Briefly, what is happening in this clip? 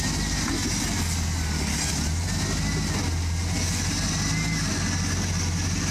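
Lifted Jeep Wrangler's engine revving as it crawls up a rock slope.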